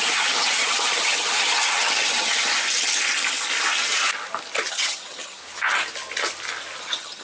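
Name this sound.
water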